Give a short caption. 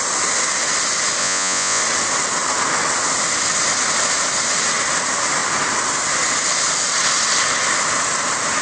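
Steady, loud hiss of the assist-gas jet at the cutting head of a 500 W CNC fiber laser as it cuts 2 mm galvanized steel sheet.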